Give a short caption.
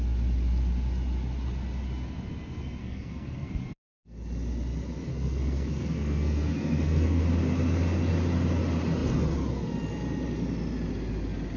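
Peterbilt 320 garbage truck with an Amrep Octo automated side loader, its diesel engine running as it works the curb and rolls up the street.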